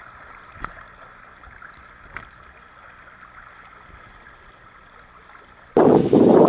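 Muffled, faint water sloshing around a person wading chest-deep through muddy water, with a couple of small clicks. About six seconds in, a much louder rough rushing noise cuts in suddenly.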